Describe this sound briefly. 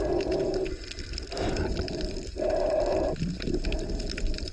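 Muffled sloshing and gurgling water in uneven swells over a steady low rumble.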